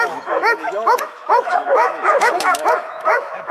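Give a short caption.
Seven-month-old German shepherd pup barking and whining almost without pause, a rapid run of short, high, pitch-bending calls, as it strains on the leash toward a bite sleeve in drive.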